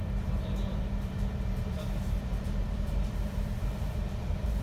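Inside a MAN Lion's City articulated city bus while it drives: a steady low rumble of engine and road noise with a constant low hum.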